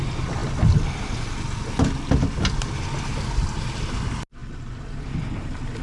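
Wind and water noise around a small fishing boat at sea, with a few sharp knocks between about a half and two and a half seconds in.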